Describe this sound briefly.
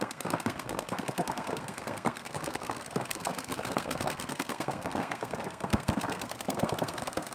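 Several paintball markers firing in rapid, continuous streams.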